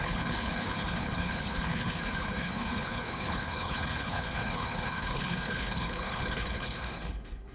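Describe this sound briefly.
Electric pump in a fire-fighting pump station switched on to build line pressure by hand.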